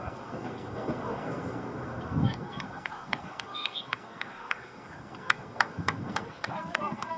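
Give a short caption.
Girls' voices shouting and calling out across an open field.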